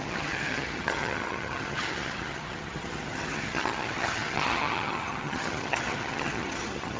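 Ice hockey skates scraping and carving on the ice, with a few sharp clacks of sticks hitting the puck and the ice.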